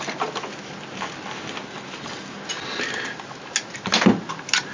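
Low room hiss, then a few light clicks and taps in the second half, from small tools and wire being handled on a workbench.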